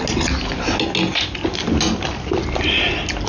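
Forks and spoons clinking irregularly against metal plates as several people eat noodles and dumplings.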